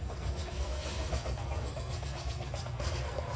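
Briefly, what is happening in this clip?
Shopping cart escalator running: a steady low rumble from the conveyor drive, with rattling and scattered clicks as a shopping cart rides up the track.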